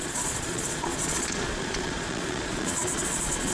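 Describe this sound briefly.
Pen scratching on paper as words are handwritten, in several short runs of quick strokes with brief pauses between.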